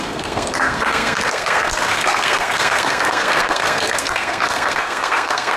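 Audience applauding, rising about a second in: a dense patter of many hands clapping.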